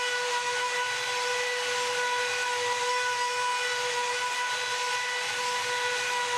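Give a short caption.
Makita trim router on a CNC machine running at a steady high-pitched whine as its bit carves a 14 mm deep cut through MDF board, with a constant hiss of cutting under the tone.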